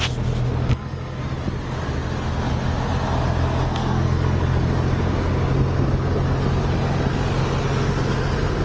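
Motor vehicle engine running steadily on the move, heard from inside an open-sided vehicle, with road noise. A short high squeak near the start.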